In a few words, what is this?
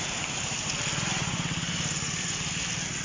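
engine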